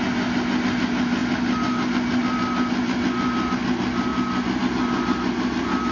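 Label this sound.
road roller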